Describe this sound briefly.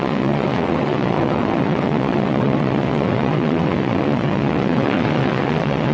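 Hydrophone recording of melting glacier ice underwater: a steady, dense rushing noise with no distinct events.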